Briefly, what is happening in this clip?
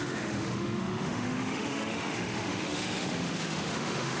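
Modified race cars' engines running at speed around the track, their pitch sliding slowly up and down as the cars go through the turns.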